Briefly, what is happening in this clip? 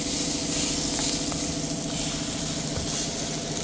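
Fish sizzling in a wire grill basket over wood embers, with a steady low hum underneath.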